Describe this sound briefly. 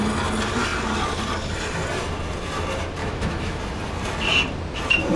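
Sheet-metal stovepipe scraping and knocking as it is slid through the ceiling and worked down onto a wood-burning stove's flue collar.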